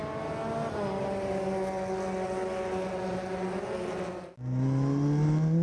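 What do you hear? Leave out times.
Super FJ single-seater race car engines.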